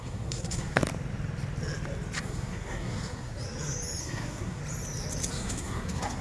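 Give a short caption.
Outdoor field recording.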